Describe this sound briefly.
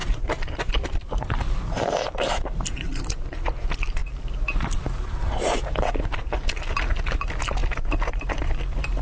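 Close-miked eating sounds: chewing and mouth smacks on dumplings in broth, with frequent short clicks and scrapes of wooden chopsticks against a glass bowl, over a steady low hum.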